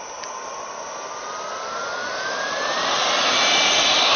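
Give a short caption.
RC model jet whining at a steady idle.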